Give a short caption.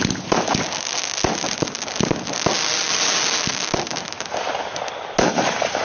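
Aerial fireworks going off in rapid, irregular succession.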